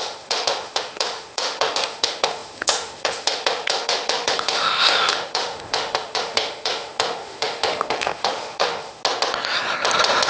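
Chalk writing on a chalkboard: a quick, irregular run of sharp taps, several a second, as each stroke of the characters hits the board, with short stretches of scratching.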